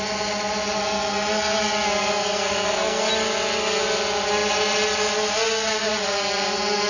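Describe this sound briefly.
DJI Phantom quadcopter's four motors and propellers buzzing in flight, a steady multi-tone hum whose pitch wobbles as the throttle changes while it climbs and manoeuvres. The hum eases a little as the drone flies away.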